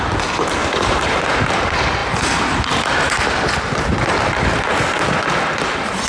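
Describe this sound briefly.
Ice hockey drill on the rink: skate blades carving and scraping on the ice, with many quick clicks and knocks of the stick on the puck.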